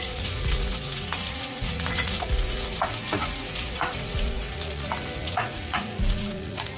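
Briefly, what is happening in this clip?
Boiled potato pieces sizzling in hot oil in a non-stick frying pan, while a wooden spatula stirs and breaks them up with repeated sharp taps and scrapes against the pan.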